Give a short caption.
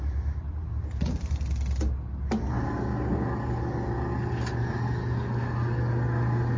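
Arke vertical electric rotisserie grill: a few clicks as its control knobs are turned.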